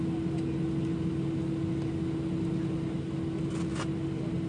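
Cabin noise inside a Boeing 737-700 taxiing with its CFM56-7B jet engines at idle: a steady drone with a constant low hum. A couple of brief clicks about four seconds in.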